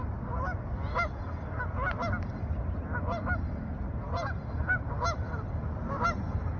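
A flock of geese honking: many short calls, some overlapping, keep coming throughout, over a low steady rumble.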